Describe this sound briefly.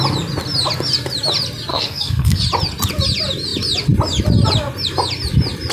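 Birds chirping steadily in the background, a rapid, unbroken run of short high peeps that fall in pitch.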